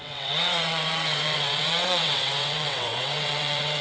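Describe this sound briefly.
Chainsaw running at high revs and cutting, its pitch wavering up and down as it loads in the wood, in two long spells. Between the spells there is a steadier, noisier engine sound.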